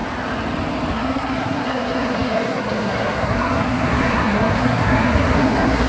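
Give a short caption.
Diesel engine of a John Deere 333G compact track loader idling steadily.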